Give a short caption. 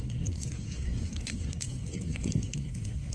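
Campfire crackling, with scattered sharp pops over a steady low rumble.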